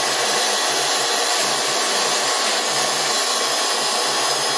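Warner & Swasey M4630 turret lathe running, with a steady whir from its spindle drive.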